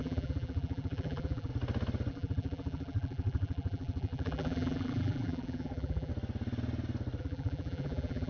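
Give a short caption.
Small vehicle engine running steadily at low speed while moving along a dirt trail.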